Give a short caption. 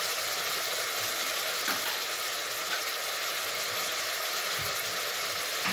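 Ham, onions and freshly added tomato slices sizzling steadily in hot oil in a stainless steel pot, with a few faint clicks.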